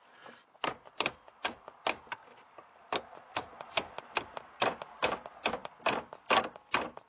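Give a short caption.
A hammer striking metal on a car's steering shaft under the dashboard.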